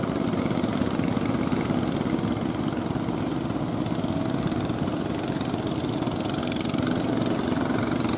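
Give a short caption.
Engine of a wooden fishing boat running steadily, mixed with the wash of surf and wind.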